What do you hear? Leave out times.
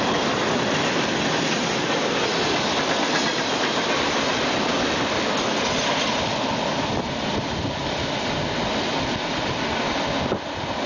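Freight train tank cars rolling past close by: a steady rumble and clatter of wheels on the rails.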